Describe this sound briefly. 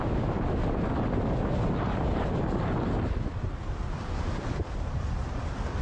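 Wind noise from airflow over an action camera's microphone in paraglider flight.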